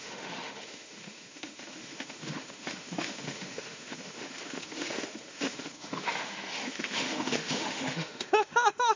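Yeti SB4.5 mountain bike ridden slowly over rough sandstone: a haze of tyre and wind noise with frequent clicks, knocks and rattles as it drops over rock steps. A man laughs near the end.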